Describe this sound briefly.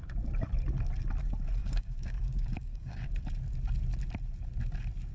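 Muffled rush and slosh of seawater picked up by a camera held underwater, loudest in the low end.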